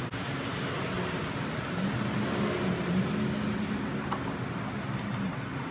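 A low engine hum, steady, with a brief dip and return in pitch about two seconds in, over a steady outdoor hiss.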